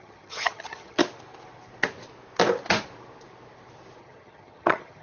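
Clear acrylic stamp block with a rubber leaf stamp being handled and moved on a craft mat: about six short clicks and taps at uneven intervals.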